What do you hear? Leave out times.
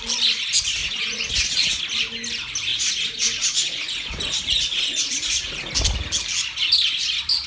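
A flock of budgerigars chattering and chirping together, with many birds calling at once in a dense, unbroken, high-pitched warble.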